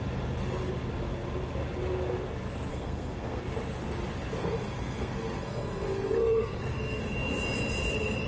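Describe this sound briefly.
Freight cars of a Herzog ballast train rolling past with a steady rumble of steel wheels on rail. The wheels squeal.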